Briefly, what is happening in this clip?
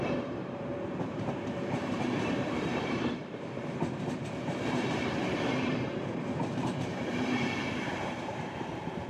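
Electric locomotive hauling double-deck InterCity coaches passing close by, running with a steady whine over the rumble.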